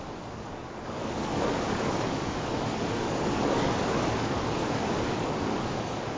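Steady rushing of wind through tree leaves, swelling about a second in and easing off near the end.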